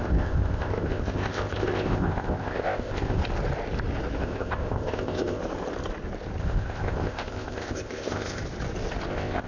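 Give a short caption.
Wind buffeting the microphone of a camera on a mountain bike riding downhill, with a steady rush and the bike clattering over rough, rocky trail.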